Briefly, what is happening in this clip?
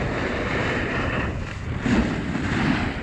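Wind rushing over the microphone during a fast descent down a snowy ski slope, mixed with the scraping hiss of sliding over the snow. The noise is loud and uneven, rising and falling as the rider moves.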